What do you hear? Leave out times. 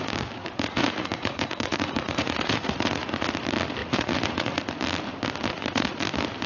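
Fireworks display.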